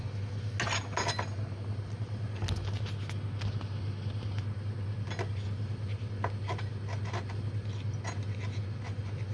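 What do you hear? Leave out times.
Small clicks and taps of a ceramic crucible and wet filter paper being handled.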